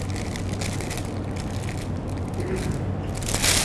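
A spatula scraping and tapping sticky coconut macaroon batter into a plastic piping bag standing in a glass. About three and a half seconds in, louder crinkling starts as the plastic piping bag is handled.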